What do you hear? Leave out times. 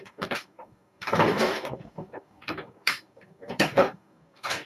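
Handling noises: a plastic bag rustling in longer bursts, with many small clicks and knocks of objects being moved.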